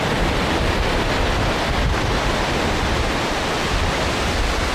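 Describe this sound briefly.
Sea surf breaking and washing over a shallow sandy beach: an even rushing wash that slowly swells and eases.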